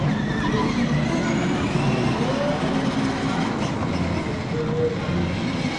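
Children's battery-powered ride-on toy jeep driving across a tiled floor: a steady rolling rumble of its hard plastic wheels, with a faint rising whine about half a second in.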